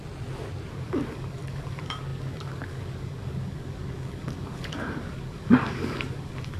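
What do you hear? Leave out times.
A person chewing a mouthful of chicken enchilada close to the microphone: soft, scattered mouth clicks and smacks.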